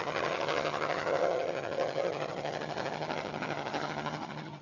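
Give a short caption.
A C56 steam locomotive hauling a passenger train.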